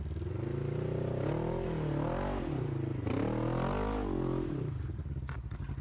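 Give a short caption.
Polaris RZR side-by-side engine revving in repeated surges as the machine claws up a steep, rooted dirt climb.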